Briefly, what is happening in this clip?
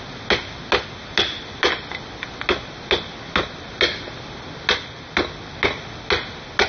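Hatchet blade chopping into a thin wooden slat held upright on a stump, hewing it down.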